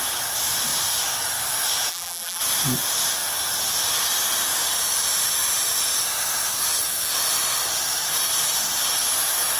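Aerosol freeze-off penetrating spray hissing steadily through its thin straw nozzle onto a seized stud in a cast-iron engine cylinder. The spray is held on to freeze the stud and get movement in its threads.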